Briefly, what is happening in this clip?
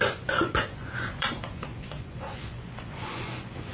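Sharp clicks, like snaps or taps.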